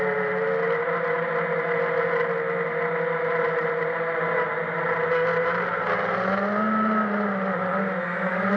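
FPV quadcopter's motors and propellers whining steadily in flight, heard close up from the camera on board. The pitch rises and falls briefly about six and a half seconds in and again at the very end as the throttle changes.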